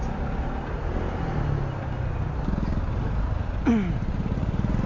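Motorcycle engine running under wind and road rumble as it rides slowly through city traffic, then settling into a steady low putter as it slows to a near stop. A short falling whine sounds about four seconds in.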